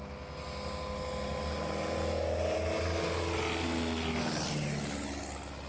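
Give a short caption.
Piston engines and propellers of two light biplanes flying a low pass over the runway.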